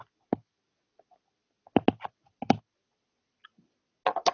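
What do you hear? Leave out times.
Stylus tip tapping and scratching on an iPad's glass screen while handwriting an equation.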